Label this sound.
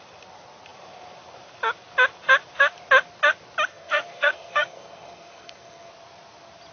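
turkey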